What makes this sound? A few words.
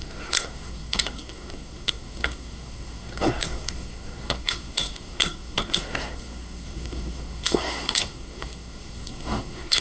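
hex wrench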